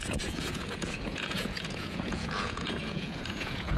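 Footsteps on a gravel path, with a few sharp knocks from handling a body-worn camera, the loudest just after the start.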